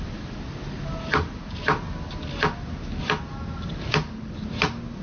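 Knife chopping vegetables on a cutting board: a steady run of sharp strokes, about seven of them, roughly every two-thirds of a second.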